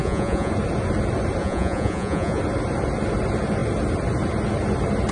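Steady rush of airflow and engine noise on the flight deck of a Boeing 737-800 on final approach, with a faint steady tone over it.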